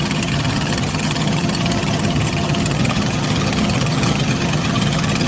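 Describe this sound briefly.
Several riding lawn mower engines running at once, a steady small-engine drone.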